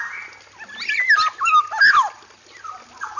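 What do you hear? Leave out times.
Male black-naped oriole singing.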